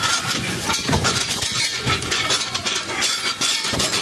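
A burning RV fire close by: a steady rushing noise thick with crackles and pops.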